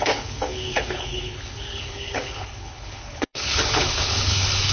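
Wooden spatula stirring boiled potatoes being fried with spices in a non-stick kadhai: a light sizzle with a few knocks and scrapes of the spatula against the pan. After an abrupt break about three and a half seconds in, a steadier, louder sizzle of the potatoes frying in oil and masala.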